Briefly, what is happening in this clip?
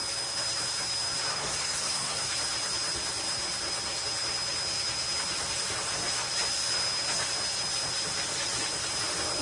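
Vacuum-type electric motor running steadily through a hose held to a husky's coat during grooming: a continuous rush of air with a steady high whine.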